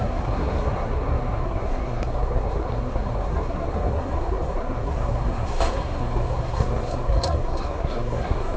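Scania K310UB city bus heard from inside the cabin while under way: a steady low engine and road rumble. A sharp click comes about five and a half seconds in and a few light rattles follow, just before the bus brakes hard near the end.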